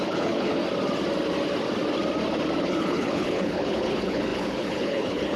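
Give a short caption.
Cabin noise of a city transit bus under way: a steady engine and drivetrain drone with a whine that drifts slightly in pitch.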